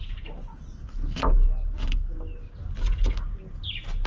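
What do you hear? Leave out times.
Knife chopping cucumber on a wooden plank.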